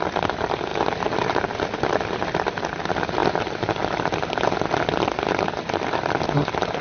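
Heavy rain falling steadily, a dense stream of close drop hits. Near the end there is one brief low sound that falls in pitch.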